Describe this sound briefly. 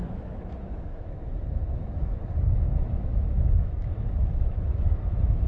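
Wind rumbling on the microphone, with tyre noise from a Trek Domane 5 Gen 3 road bike rolling on asphalt.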